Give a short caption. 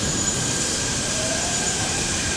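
Keikyu 2000-series electric train pulling into the platform and braking to a stop.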